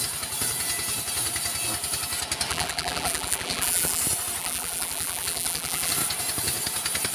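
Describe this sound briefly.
Diesel engine running steadily, driving a bandsaw as it rips boards from a log.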